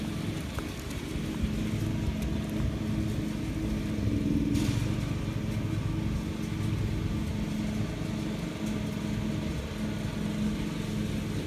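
Steady low engine or motor hum with faint outdoor background noise; a brief hiss about four and a half seconds in.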